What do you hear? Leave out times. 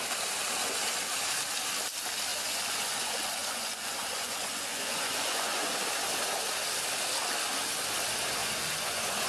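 Jeep Wrangler engine working through deep water on a rocky track, the revs rising and falling, with water splashing and churning around the tyres throughout.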